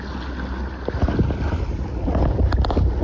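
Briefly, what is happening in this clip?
Kayak on open water: water sloshing against the hull, with wind rumbling on the microphone and scattered knocks and clicks.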